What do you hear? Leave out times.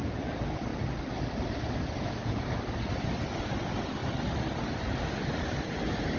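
Sea waves washing steadily under wind buffeting the microphone, with a low rumble throughout.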